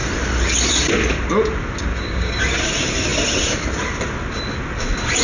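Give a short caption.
Electric RC truck driving across the yard.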